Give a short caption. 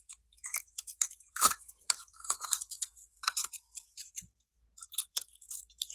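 Glossy slime mixed with small foam beads being squished and kneaded by hand, giving an irregular run of wet crackles and pops.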